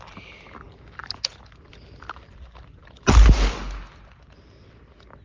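A single shot from a .22 long rifle revolver about three seconds in, sharp and loud with a short ring-out. Around it, faint clicks and rustles from puppies chewing food from metal pans.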